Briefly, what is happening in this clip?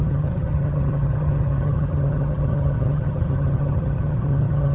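Semi truck's diesel engine and road noise heard from inside the cab while driving: a steady low drone.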